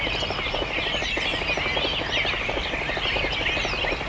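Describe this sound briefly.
Forest bird chorus: many small birds chirping and twittering at once, short high calls overlapping without a break.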